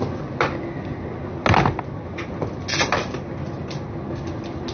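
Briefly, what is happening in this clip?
Handling noises from a new laptop and its power cable: a few scattered clicks and rustles.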